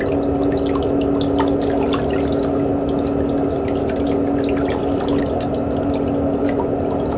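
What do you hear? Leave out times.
Pedicure water trickling and dripping over a steady low hum, with faint scattered ticks of a fine metal tool scraping at the big toenail's edge.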